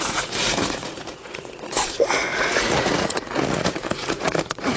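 Rustling and crinkling of the Big Agnes Copper Spur UL1 tent's nylon rain fly as it is handled and buckled down, with a few sharp clicks scattered through it.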